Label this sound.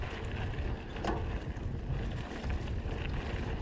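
wind noise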